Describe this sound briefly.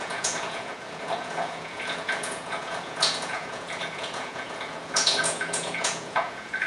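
Water draining from a modified Miele W1 toy washing machine.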